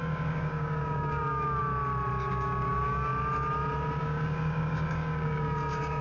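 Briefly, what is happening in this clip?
Electric motor and pusher propeller of a Multiplex EasyStar II model plane whining in flight, heard from the onboard camera over a low buffeting of air. The pitch sags and wavers for most of the time.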